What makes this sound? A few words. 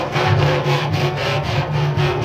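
wire brush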